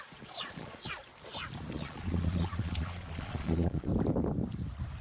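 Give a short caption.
Shallow seawater splashing as a child wades and kicks in it: a run of separate splashes.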